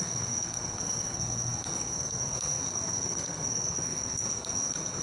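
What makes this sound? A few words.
high-pitched tone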